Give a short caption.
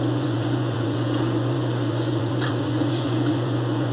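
A steady low machine hum runs throughout, unchanging in level, with a few faint clicks scattered through it.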